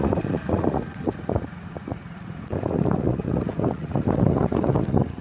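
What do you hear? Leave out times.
Hero motorcycle riding along a road, its engine running steadily under way, with wind buffeting the microphone in uneven gusts.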